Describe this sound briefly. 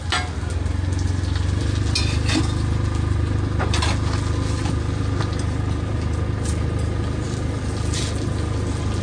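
A thin roti pancake frying in oil in a wide flat pan, sizzling steadily, with a few sharp metal clinks as the turner strikes the pan. A steady low hum runs underneath.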